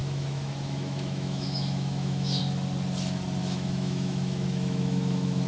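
Steady low machine hum made of several fixed tones, with a few short high bird chirps about one and a half and two and a half seconds in and a brief click midway.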